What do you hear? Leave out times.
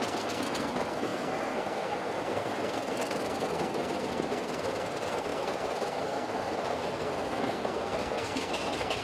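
BR Class 25 diesel locomotive running as it moves slowly past along the platform, its Sulzer six-cylinder diesel engine giving a steady drone.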